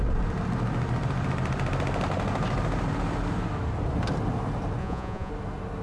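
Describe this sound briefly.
A van's engine running as it drives over a gravel and dirt road, heard from inside the cab.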